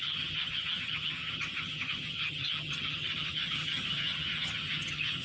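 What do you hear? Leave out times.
Frogs calling.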